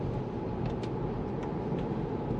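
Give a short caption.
Cabin noise of a Tesla electric car driving on wet road.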